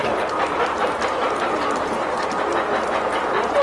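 Volkswagen Transporter van idling: a steady rumble with faint clicks and crunches throughout, and a short knock just after the start.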